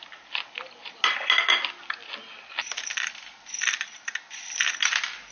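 A quick run of clinks of metal cutlery on a ceramic plate about a second in. This is followed by the rattling and scraping of dry granola being tipped and scraped with a utensil from a small ceramic dish into a glass jar of smoothie.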